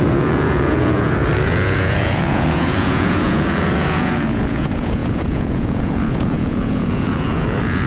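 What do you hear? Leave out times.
Several MX1 motocross bikes' engines running hard and revving, their pitches rising and falling as they accelerate, shift and pass.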